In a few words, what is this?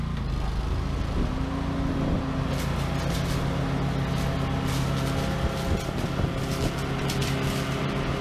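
lawn mower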